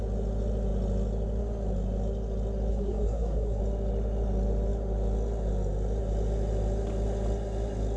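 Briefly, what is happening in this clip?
Diesel engine of heavy earthmoving machinery running steadily close by.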